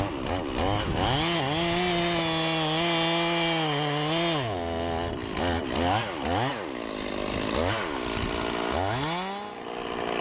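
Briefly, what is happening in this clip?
Large chainsaw cutting through a big cottonwood trunk at ground level. The engine holds a steady high pitch while loaded in the cut.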